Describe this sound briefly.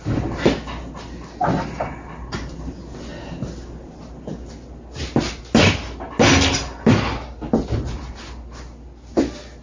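Irregular metal clunks and knocks, some sharp and loud, as a Ford 5.0 V8 hanging from a shop engine hoist is shifted and eased into a pickup's engine bay.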